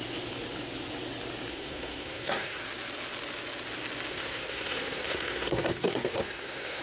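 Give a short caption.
Steady sizzling hiss from an electric sandwich grill as a sandwich is roasted in it.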